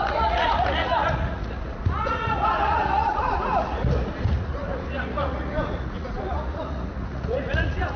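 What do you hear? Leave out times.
Players shouting and calling to each other during a small-sided football game on artificial turf, with the thud of the ball being kicked.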